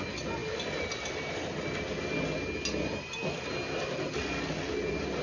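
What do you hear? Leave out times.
Steady mechanical hum and whir with a thin high whine running through it.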